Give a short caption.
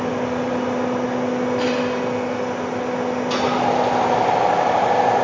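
Extrusion laminating line running: a steady mechanical drone of motors and drives.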